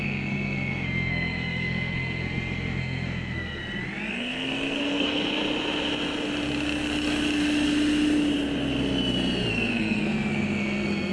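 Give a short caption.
Corded electric Snow Joe single-stage snow thrower running with a steady motor whine as it throws snow.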